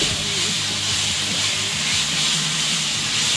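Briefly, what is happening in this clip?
Chicken pieces frying in hot oil in a cast-iron skillet, with a steady sizzle.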